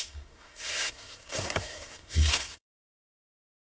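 Plastic cling film rustling and crinkling as it is handled and opened out on a cutting board, with a couple of soft knocks on the board. The sound cuts off abruptly to silence near the end.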